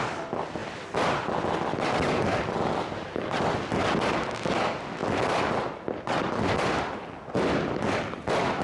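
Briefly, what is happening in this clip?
Fireworks and firecrackers going off.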